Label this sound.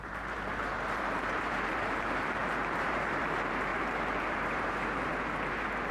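applause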